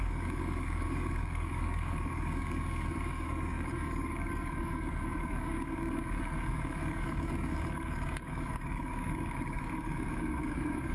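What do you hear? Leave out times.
Motorcycle engine running steadily at road speed, heard from a camera mounted on the moving bike, with heavy wind and road noise.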